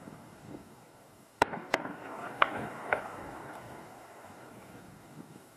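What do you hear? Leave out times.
Aerial firework shells bursting in volleys.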